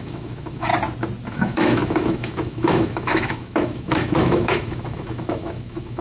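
Slotted screwdriver prying and scraping at the absorbent pad in the ink well of an HP Officejet 100 printer: a run of irregular small clicks and scratches, sharpest about one and a half and two and a half seconds in, then thinning out.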